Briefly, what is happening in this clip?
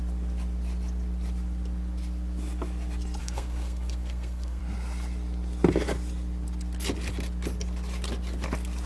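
Hands working a new air-conditioning compressor belt around the engine's pulleys: scattered rubbing, rustling and small clicks.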